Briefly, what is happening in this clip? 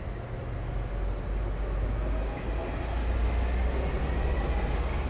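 A passing electric rail vehicle.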